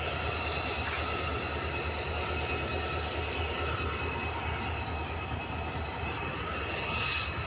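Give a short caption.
Diesel locomotive running close by: a heavy low rumble under steady high whining tones.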